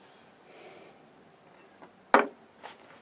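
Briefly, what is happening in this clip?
Cooked mussel shells clicking against a metal spoon and bowl.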